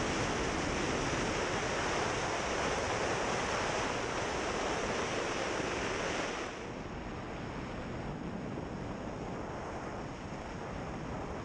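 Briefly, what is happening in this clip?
Wind rushing over the microphone of a camera on a moving motorbike, a steady even hiss with no clear engine note.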